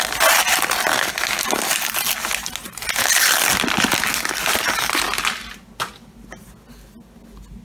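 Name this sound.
wrapping paper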